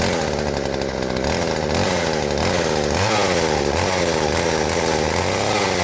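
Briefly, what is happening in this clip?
Chainsaw engine starting: a few short bursts.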